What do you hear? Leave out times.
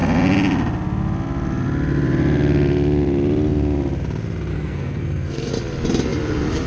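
Motocross dirt bike engines revving over and over, their pitch climbing and dropping as the riders accelerate and back off around the jumps.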